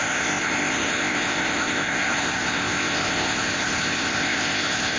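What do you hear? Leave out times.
The 196 cc Kohler single-cylinder engine of a rear-tine tiller running steadily under load as its tines churn garden soil. It grows gradually louder.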